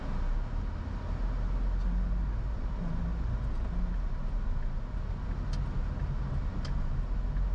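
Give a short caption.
Steady low rumble of a car on the move, engine and tyre noise with no let-up.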